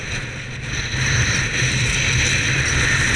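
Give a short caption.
Wind buffeting the microphone of a skier's action camera, mixed with the hiss and scrape of skis carving on packed snow during a downhill run.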